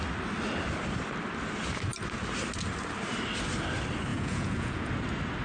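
Steady rushing of wind through the forest, with a few sharp clicks about one and a half seconds in and another a little later.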